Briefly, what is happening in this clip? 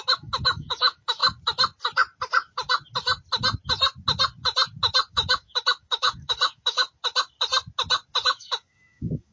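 Caged chukar partridge calling: a fast, even run of short repeated chuck notes.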